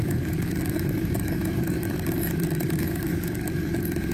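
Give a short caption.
KTM 790 Adventure's parallel-twin engine running steadily as the motorcycle rolls along at low speed, heard from a camera mounted on the bike.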